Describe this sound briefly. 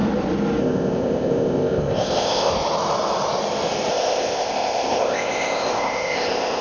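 Table saw with a rip blade, and the shop vac hooked to its jig, running.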